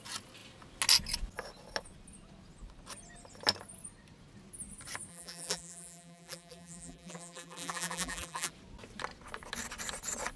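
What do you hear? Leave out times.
Hand marking-out of a hardwood board: scattered clicks and taps of a tape measure, pen and steel square set down on the wood, and a pen scratching lines along the square.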